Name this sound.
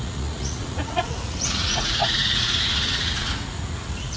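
chicken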